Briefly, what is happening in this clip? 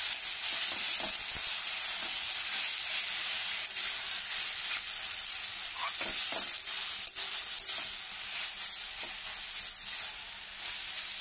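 Onions, tomato and capsicum sizzling in hot mustard oil in a metal kadai, stirred with a metal spatula that scrapes and clicks against the pan now and then.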